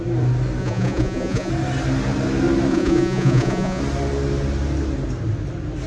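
An engine running steadily, its note drifting slightly in pitch.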